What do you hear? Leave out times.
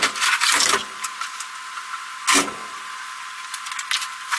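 Metal garage door hardware being handled.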